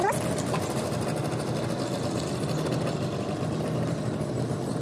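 Boat engine running steadily, an even low hum while the yacht is under tow.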